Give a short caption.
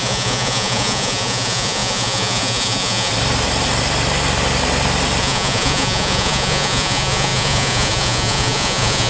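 Timberking B-20 portable bandsaw mill sawing through a white oak log: its engine runs steadily under load as the band blade cuts along the log.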